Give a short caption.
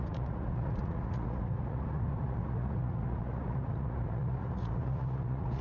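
Steady road and engine noise inside a moving car's cabin at highway speed, an even hum.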